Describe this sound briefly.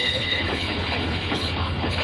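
Passenger train coaches running on the track, heard from an open coach doorway: a steady rumble of wheels and wind, with occasional clicks over rail joints.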